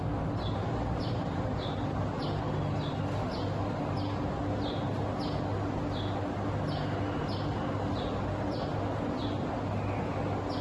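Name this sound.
chirping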